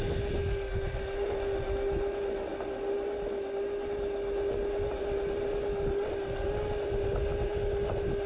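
Razor E150 electric scooter's brushed motor and chain drive running at a steady cruising speed of about 8 mph, a constant whine of one pitch, over wind and road rumble.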